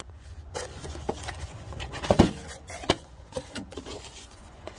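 Cardboard box being handled and opened on a table: scattered scrapes and light taps, with a louder knock a little over two seconds in.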